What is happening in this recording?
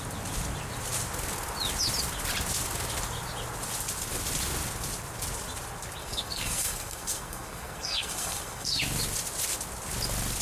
Wing flaps flying many bird feeder sparrows blue jays NOTL 181224
Winter birds at bird feeder, flying eating, calls, wide stereo spaced EM172s. Niagara-on-the-Lake.
wing, flying